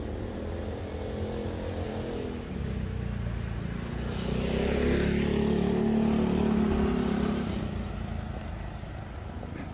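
A motor vehicle drives past close by. Its engine and tyre noise grow steadily to a peak about five seconds in, then fade away.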